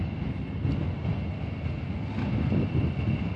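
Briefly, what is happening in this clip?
Motorcycle and vehicle engines rumbling in a slow-moving procession, with a steady high-pitched whine above them.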